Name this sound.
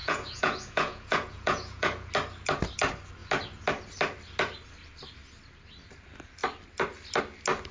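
hammer and chisel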